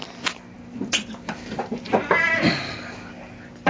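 Young doe goat bleating once, a short wavering bleat about two seconds in, as she struggles against being held for hoof trimming. A few sharp knocks come before it and just before the end.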